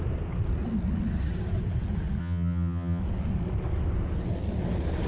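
Fishing reel clicking and whirring as the line is worked, over a steady low rumble on the body-worn camera's microphone. A man's voice calls out near the end.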